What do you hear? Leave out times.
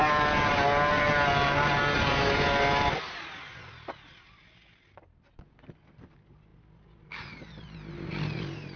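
Handheld angle grinder with a cutting disc cutting through a plywood sheet, its motor whining steadily under load.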